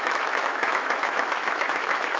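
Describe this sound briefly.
Audience applauding: the steady, dense clapping of many hands.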